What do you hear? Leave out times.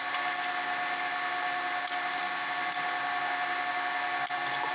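Pouch laminator running, its roller motor giving a faint steady whine, with a few light clicks as a circuit board coated in dry-film solder mask is fed through the rollers.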